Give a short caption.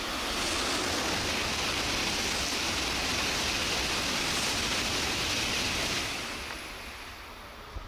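Shinkansen high-speed train passing through a station at up to 300 km/h without stopping.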